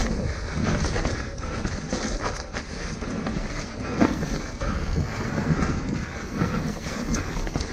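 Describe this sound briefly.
Mountain bike descending a dirt and rock trail at speed: wind rumbling on the microphone, tyres rolling over dirt, and frequent short knocks and rattles from the bike over bumps.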